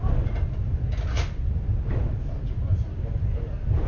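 Inside a Takao Tozan Railway funicular car on the move: a steady low rumble of the car running up its rails, with a sharp clack about one and a half seconds in.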